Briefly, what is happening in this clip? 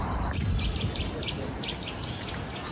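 Many small songbirds chirping and singing, short rapid calls following one another throughout, over a steady low rumble of wind on the microphone.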